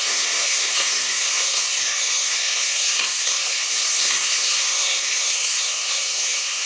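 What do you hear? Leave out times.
Raw chicken pieces with fried onions sizzling steadily in hot oil in a pressure cooker.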